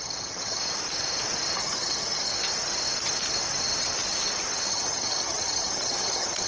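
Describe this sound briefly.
Crickets chirping steadily in a fast, even pulse. Sharp pops and crackles come now and then from a small twig campfire.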